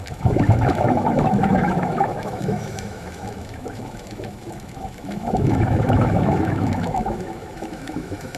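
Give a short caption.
A scuba diver's exhaled breath bubbling out of the regulator underwater.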